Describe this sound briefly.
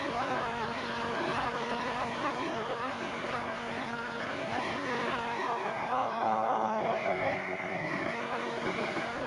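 Indoor water park din.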